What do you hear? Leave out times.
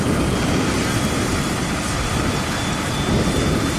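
Rock buggy's engine running hard under heavy load as it strains against a tow strap tied to a heavy loader, with tyres churning dirt.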